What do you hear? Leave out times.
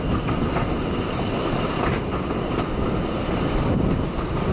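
Passenger train running along the track, heard from an open coach window: a steady rumble of the coaches with frequent irregular clicks of the wheels over rail joints.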